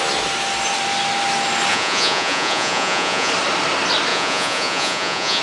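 Steady hiss of outdoor background noise with a few faint high bird chirps. A thin steady tone sounds through the first two seconds, then stops.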